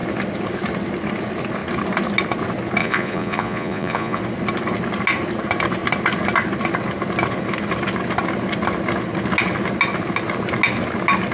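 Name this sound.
cooking pot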